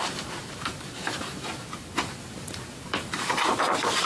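A few soft scattered ticks, then paper crinkling and rustling about three seconds in as a book page is turned over by hand.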